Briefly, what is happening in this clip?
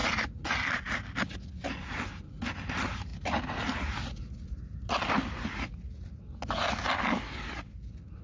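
Bare hands scraping and scooping loose sandy soil, in irregular gritty bursts with short pauses between strokes.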